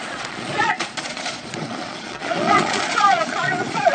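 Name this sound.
voices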